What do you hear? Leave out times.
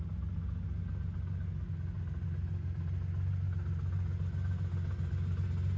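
1972 Ferrari 365 GTC/4's Colombo V12, fed by Weber carburettors, idling steadily with a deep, even hum.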